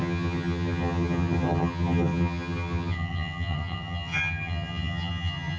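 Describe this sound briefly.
Siemens Avenio tram moving along street track, its electric drive giving a steady multi-tone whine.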